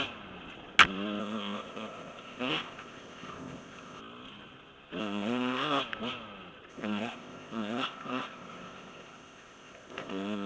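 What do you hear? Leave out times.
Husqvarna 125 dirt bike engine revving up and down over and over as the bike is ridden along a trail.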